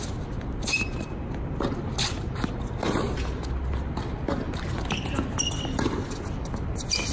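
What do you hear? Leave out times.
Tennis rally on a hard court.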